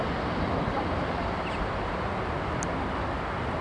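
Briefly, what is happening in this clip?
Steady, even roar of distant jet engines and road traffic around an airfield.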